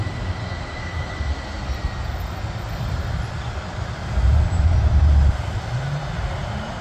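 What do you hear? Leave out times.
Distant business-jet engines running on the ground.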